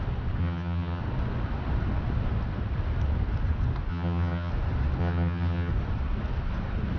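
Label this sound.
wind noise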